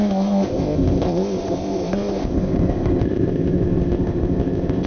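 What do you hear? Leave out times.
Chainsaw cutting through a thick sycamore trunk at high revs, its pitch wavering and dropping as the chain bogs in the wood and rising again.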